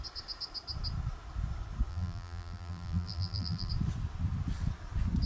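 An insect chirping in three short trills of rapid high-pitched pulses, the last near the end, over an uneven low rumble on the microphone.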